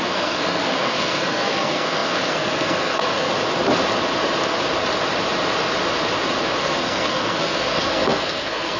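Steady road and tyre noise heard inside a car driving on a wet road. Three short sharp knocks stand out, one a little over two and a half seconds in, another about a second later, and a third near the end.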